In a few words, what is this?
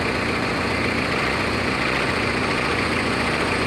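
engine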